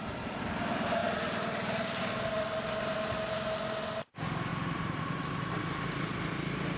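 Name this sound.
engine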